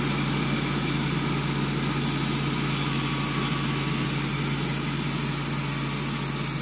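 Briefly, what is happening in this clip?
Wood-Mizer LT15 Wide band sawmill running under load as its band blade saws lengthwise through a large cypress log: a steady engine drone with the hiss and rattle of the blade in the wood.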